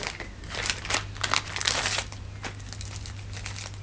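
Clear plastic packaging crinkling and rustling as it is opened and handled, with a dense run of crackles over the first two seconds that then thin out. A low steady hum sits underneath.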